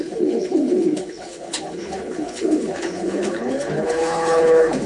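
Domestic pigeons cooing in a loft, many low coos overlapping, with a few light clicks. Near the end one longer drawn-out call rises and then holds.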